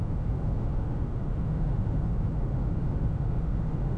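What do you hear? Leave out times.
Car cabin road noise at highway speed: a steady drone of tyres and engine as the car speeds up from about 105 to 125 km/h.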